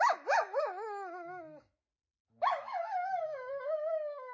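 German Shepherd making two long, wavering, howl-like complaining calls, each sliding down in pitch. It is grumbling in protest at being told to roll.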